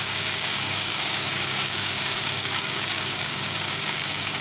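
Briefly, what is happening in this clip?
Omelette egg frying in a non-stick pan.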